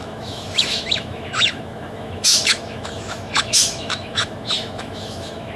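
Young budgerigar giving about ten short, scattered calls: soft chirps that slide in pitch in the first two seconds, then harsher, scratchy squawks, the loudest around the middle.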